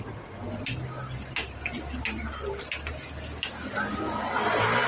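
Irregular sharp pops and crackles from a wood cooking fire burning under a wok of simmering coconut-milk stew. Near the end a passing motor vehicle grows loud and drowns them out.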